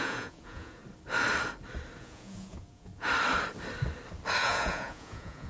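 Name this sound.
breathing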